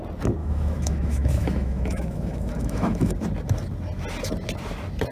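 Handling noise from working two coaxial cable connectors together by hand: two sharp knocks about half a second apart at the start, then faint rustling and small clicks.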